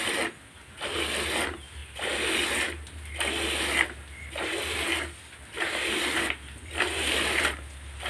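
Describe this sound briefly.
Cow being milked by hand into a plastic bucket.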